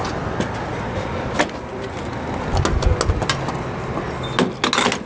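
Clicks and knocks from handling at a pickup's open fuel filler at a gas pump, over a low steady hum. There is a sharp knock about one and a half seconds in and a quick cluster of clicks near the end.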